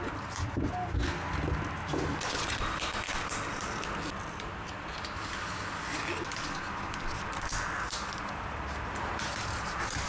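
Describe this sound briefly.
Green insulating paper rustling and crackling as it is handled, folded and smoothed by hand onto a lithium-ion battery pack of 18650 cells, with scattered sharp clicks and snaps.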